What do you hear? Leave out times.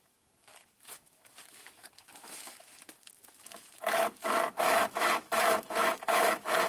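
Homemade pocket chainsaw, a chainsaw chain with paracord handles, pulled back and forth through a log, each stroke a rasp of the cutters biting the wood.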